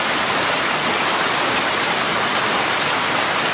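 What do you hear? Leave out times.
Steady rushing of a mountain headwater stream.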